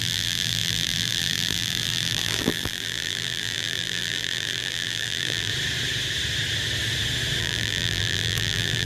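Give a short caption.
Steady, shrill chorus of insects holding unbroken high notes, over a low steady rumble.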